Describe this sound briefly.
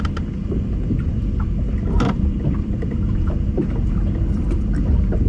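Water slapping against a bass boat's hull as a steady low wash.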